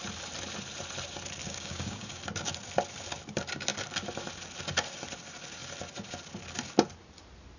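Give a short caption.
A brush scrubbing greasy metal drill gears in cleaning liquid: steady scratchy brushing with small clicks as the parts knock about.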